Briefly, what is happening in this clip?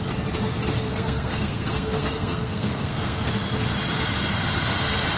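Keikyu 1000-series electric trains running past, wheels clattering in a steady rhythm over the rail joints.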